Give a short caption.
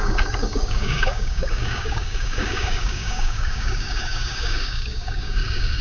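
Sea water heard underwater: a muffled low rumble with scattered small clicks and crackles.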